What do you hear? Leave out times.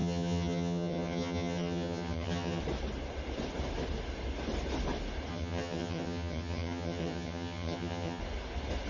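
Large-scale electric model train coaches rolling over sectional track, with a steady rumble and irregular clicks of the wheels over the rail joints.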